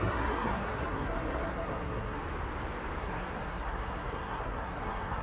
Zietenring, Wiesbaden, Deutschland - St. Elisabeth Kirche